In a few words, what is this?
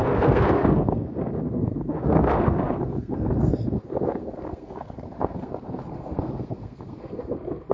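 wind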